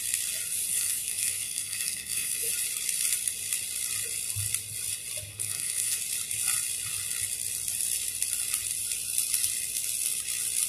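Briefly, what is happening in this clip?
Stick (shielded metal arc) welding on a 3-inch steel pipe, the arc sizzling steadily, with an occasional faint sharp click.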